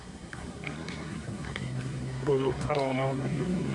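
A motor vehicle engine running steadily and growing louder as it draws near, with a few light clicks. Voices come in near the end.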